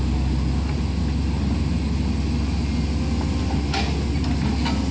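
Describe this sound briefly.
Hydraulic excavator diesel engines running steadily under load while the boom and bucket work.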